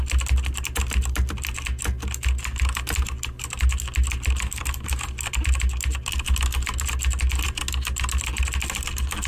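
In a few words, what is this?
computer keyboard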